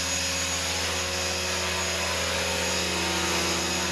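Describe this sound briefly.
Small electric RC helicopter hovering and flying low: a steady whir of main and tail rotors with a high motor and gear whine, its pitch drifting gently up and down.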